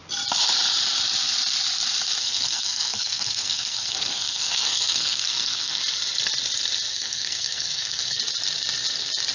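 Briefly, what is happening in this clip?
Burger patties sizzling in a frying pan over a wood fire.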